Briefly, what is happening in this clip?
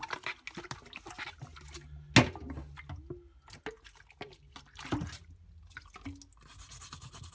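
Plastic Dyson vacuum cyclone parts being wet-cleaned and handled: irregular knocks and clatter, with wet rubbing and dripping.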